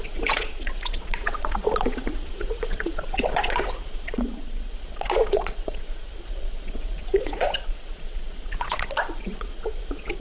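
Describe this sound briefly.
Wet liquid sounds: irregular plops, drips and gurgles, as objects drop into and move through a bowl of milky liquid, some single and some in short clusters.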